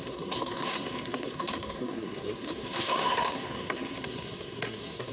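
Pieces of conch meat dropped one after another into an aluminium pot, landing with several short knocks, over a steady low rumble.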